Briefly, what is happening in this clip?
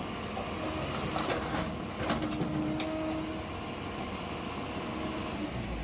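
John Deere backhoe loader's diesel engine running.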